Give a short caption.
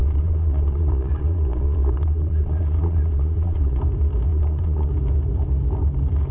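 Car cabin noise while driving in heavy rain: a steady low rumble of engine and tyres on the wet road.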